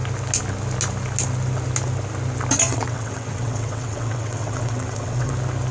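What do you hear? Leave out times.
Spiced potato curry gravy bubbling at a boil in a wok, with raw eggs poaching in it, over a steady low hum.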